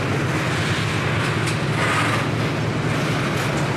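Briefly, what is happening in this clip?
Freight train of tank wagons rolling past, its steel wheels clattering on the rails.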